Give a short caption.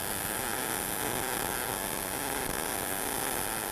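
MIG welding arc from an ESAB Rebel 235 in smart-MIG mode, a short arc, sizzling steadily while laying an uphill cap pass in a groove on 3/8-inch steel plate.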